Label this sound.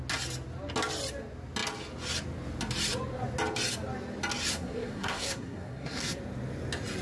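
cooking pot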